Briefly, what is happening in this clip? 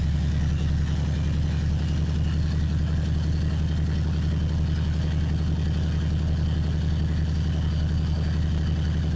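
2TE10M diesel locomotive's 10D100 two-stroke opposed-piston diesel engine running hard under load on a rheostat test, its exhaust stacks sounding a steady deep drone.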